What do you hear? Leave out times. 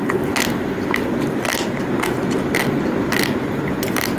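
Raw long-grain basmati rice crunching as it is chewed.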